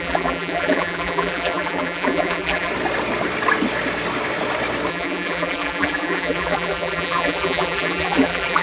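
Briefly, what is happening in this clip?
Aquarium filter running: steady trickling and bubbling water with many small pops.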